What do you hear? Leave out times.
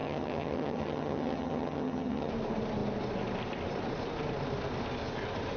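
Ikarus 280 bus's diesel engine heard from inside the cabin, its note falling as the bus slows.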